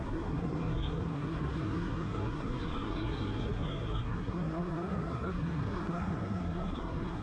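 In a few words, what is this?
motorcycle engine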